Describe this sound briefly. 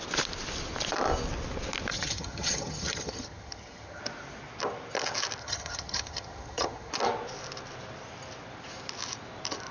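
Scattered rustles and clicks of a breading bag and bowl as fish pieces are coated.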